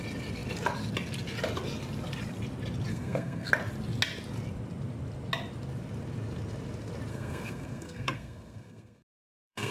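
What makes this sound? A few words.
stirring pot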